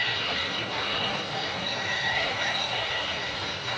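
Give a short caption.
Kawasaki C-1 jet transport's turbofan engines running steadily, with a high whine over the roar.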